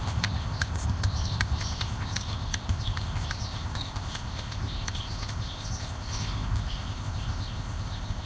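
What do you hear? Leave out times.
A horse stepping on a dirt arena.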